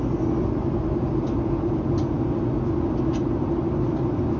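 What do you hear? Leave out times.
Steady cabin noise inside a Boeing 737-800 in flight: the drone of its CFM56-7B turbofan engines mixed with rushing airflow, with a strong low hum. A few faint ticks sound over it.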